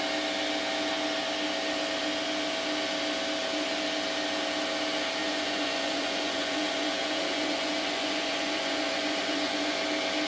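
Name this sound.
lathe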